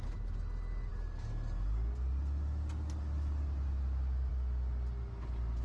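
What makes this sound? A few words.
truck engine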